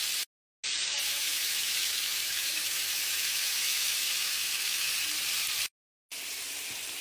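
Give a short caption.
Food sizzling steadily in hot frying pans, including steaks frying in butter in a cast-iron skillet, heard in several short clips cut apart by brief silences.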